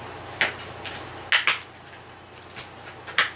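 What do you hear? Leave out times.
Irregular light clicks and rustles of paper being handled as hands press a feather boa trim onto the glued edge of a pleated paper medallion, over a faint steady hum.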